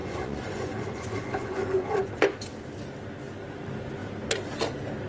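Hands working inside a wooden display cabinet: light rubbing and small knocks, with one sharp click about two and a half seconds in and two more near the end, over a steady low hum.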